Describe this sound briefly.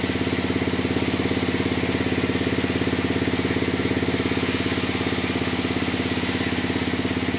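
Sawmill band saw running steadily with a constant machine hum.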